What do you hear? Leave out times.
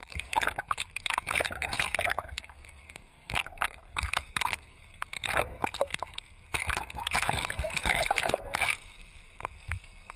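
Sea water splashing and gurgling around a camera at the waterline, coming in irregular bursts as waves wash over it and it dips under and back out.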